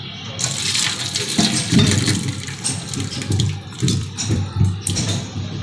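Cooking water and boiled papaya cubes poured from an aluminium pot through a wire-mesh strainer into a steel sink: water splashing and draining, starting about half a second in. A loud thud about two seconds in, with lighter knocks after it.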